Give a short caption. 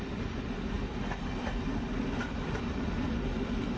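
Passenger train of coaches rolling past, wheels clattering over the rail joints.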